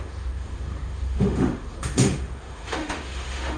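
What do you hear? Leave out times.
Metal ladle clinking and scraping against the inside of a stainless steel soup pot as it is stirred: several short knocks.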